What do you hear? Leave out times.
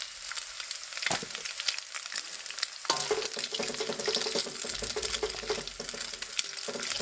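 Oil sizzling and crackling in an aluminium wok as sliced shallots, chilies and egg fry, with scattered sharp pops and clicks.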